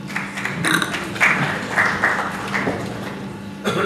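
A short round of audience applause that starts just after the start and dies away near the end.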